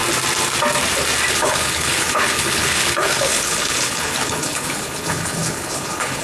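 Sliced onions and green chillies sizzling in a little oil in a nonstick frying pan, stirred with a wooden spatula that knocks and scrapes against the pan a few times.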